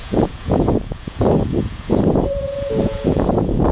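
Wind buffeting the microphone in irregular low gusts, with a brief steady tone about two and a half seconds in.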